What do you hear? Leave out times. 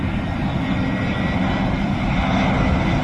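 A Boeing 787 jet airliner on final approach passes low overhead.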